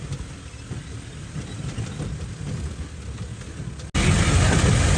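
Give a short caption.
Off-road jeep's engine and tyres rumbling, heard from inside the cabin, as it drives a rough, muddy track.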